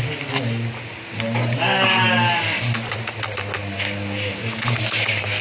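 A faint animal call about one and a half seconds in, rising slightly and lasting about a second, followed by a quick run of sharp clicks.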